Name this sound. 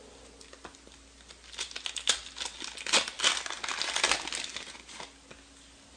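card pack wrapper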